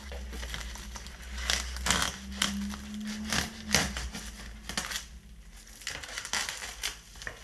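Clear plastic stretch film and a black plastic bag crinkling and crackling irregularly as they are handled and pulled off a cardboard parcel.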